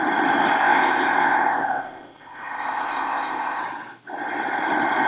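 A woman breathing deeply and audibly while holding a yoga pose: three slow breaths, each about two seconds long, with brief pauses between.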